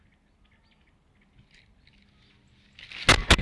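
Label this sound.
eagle wings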